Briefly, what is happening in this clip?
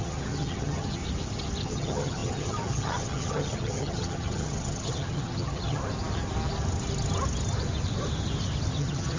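Crickets chirring in a steady, high-pitched drone, with a faint low hum underneath.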